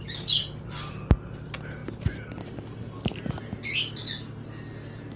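Bird chirping in two short high bursts, one near the start and one about four seconds in, with a few faint clicks and knocks in between.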